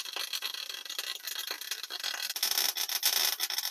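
Electric arc welding: a steady, dense crackle as a weld bead is run.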